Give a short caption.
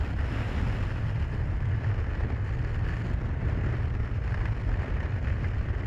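Jump-plane cabin noise at the open door, engine and rushing air.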